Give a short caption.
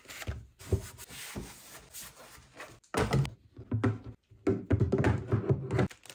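Plastic bottles, tubes and spray cans of hair and skin products being set down and shuffled about in a drawer: a long run of irregular knocks and clatters, with a couple of short pauses.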